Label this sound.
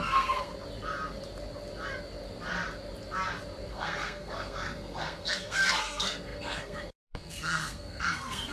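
goose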